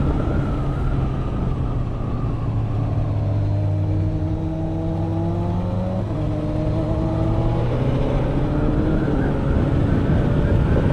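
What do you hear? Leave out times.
Honda CB1000R inline-four motorcycle engine heard from the rider's seat.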